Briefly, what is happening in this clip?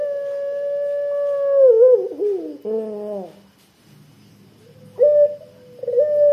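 Puter pelung collared dove cooing.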